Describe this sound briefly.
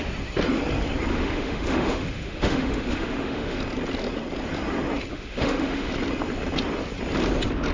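Mountain bike rolling down a dirt singletrack, heard from the bike: a steady rush of tyre and wind noise with a few clattering knocks over bumps.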